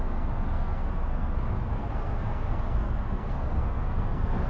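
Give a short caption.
Steady outdoor rumble and hiss, heaviest in the deep low end, like wind buffeting the microphone.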